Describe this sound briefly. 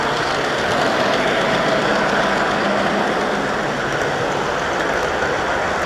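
HO scale model train running along the track, a steady rolling noise heard up close from aboard the moving train.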